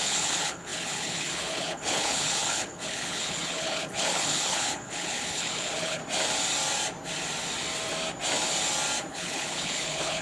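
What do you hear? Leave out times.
NC-610A direct-to-garment printer's print-head carriage running back and forth while printing, a steady mechanical whir with a faint high whine.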